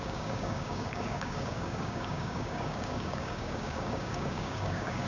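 Pot of water boiling with a beef tongue in it: a faint, steady bubbling with a few small pops.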